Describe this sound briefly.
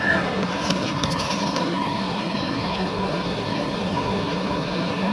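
Steady mechanical hum.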